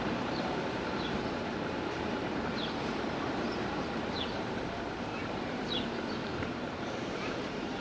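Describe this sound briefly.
Town street ambience: a steady hum of traffic and people's voices, with short high chirps now and then.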